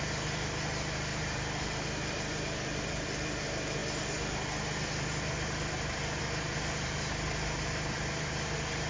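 Car engine idling steadily, heard from inside the cabin: a constant low hum with no change in pitch.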